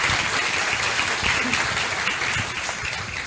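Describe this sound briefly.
Audience applauding steadily with many hands clapping.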